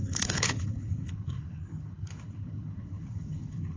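Car rolling slowly, with a steady low engine and tyre rumble heard from inside the cabin. A brief rattle comes about half a second in.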